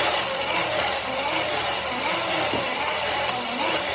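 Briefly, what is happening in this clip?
Hand-crank blender whirring as its crank is turned, the gears and blade grinding dried pear skins into powder.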